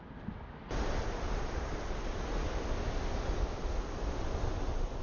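Loud, steady rushing noise of wind and surf on a beach, cutting in suddenly about half a second in, with a strong low rumble of wind on the microphone.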